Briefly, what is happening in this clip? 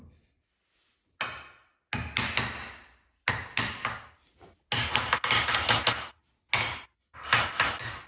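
A hammer striking the top of a wooden block, tapping it down onto a curved wooden frame.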